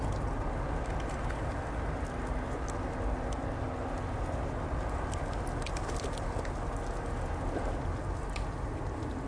Berlin, Plänterwald, Spree - late winter, ice crack, ambience
sunny and very cold afternoon, river Spree partly frozen, ice cracks and industrial ambience
(Sony PCM D50, DPA4060)
Berlin, Germany